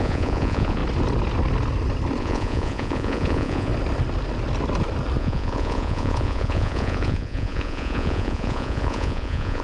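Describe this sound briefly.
Wind buffeting a handlebar-mounted action camera's microphone during a fast mountain-bike descent, over the rumble of knobby tyres on gravel and dirt trail, with frequent small rattles and knocks from the bike going over bumps.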